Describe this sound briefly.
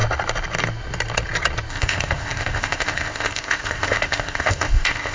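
Screwdriver and hands working the screws and sheet-metal caddy of a Quantum ProDrive ELS hard drive: many small metallic clicks, clinks and rattles.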